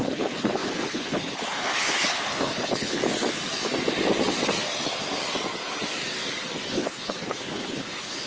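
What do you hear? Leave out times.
A BAe Jetstream 32's twin turboprop engines running as the aircraft taxis along the runway.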